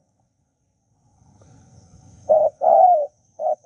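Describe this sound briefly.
Spotted dove cooing.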